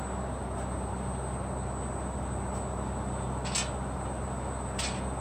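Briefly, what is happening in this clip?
Chigo VRF air-conditioning outdoor units running: a steady low compressor hum under the rushing of the fans, with a thin high whine.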